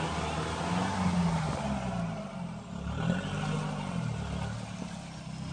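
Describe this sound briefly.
Toy 1:12 4x4 RC crawler's electric drive motor and gearbox whining, its pitch rising and falling again and again as the throttle is worked.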